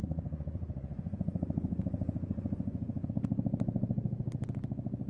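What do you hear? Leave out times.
Boeing CH-47 Chinook tandem-rotor helicopter flying overhead.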